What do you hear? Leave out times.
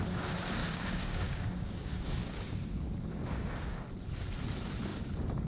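Wind buffeting the microphone of a camera skiing fast down a groomed piste.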